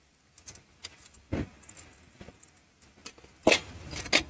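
A steel spoon knocking against steel bowls while spices are spooned in: a soft knock about one and a half seconds in, then two sharp clinks close together near the end, with faint clicks between.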